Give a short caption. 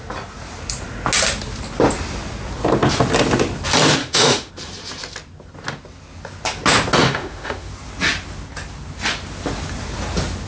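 Plastic body panels of a Honda PCX 125 scooter knocking and clicking as they are handled and unclipped, a string of separate sharp clunks with short pauses between.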